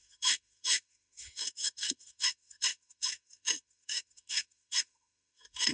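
Small bele (goby) fish being scaled by dragging it against an upright boti blade: a steady run of short rasping scrapes, about two to three a second, with a brief pause about five seconds in.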